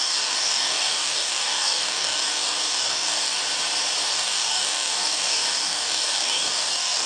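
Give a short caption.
Plasma cutter cutting through the steel welds of a backhoe bracket: a loud, steady hiss of the arc and cutting air.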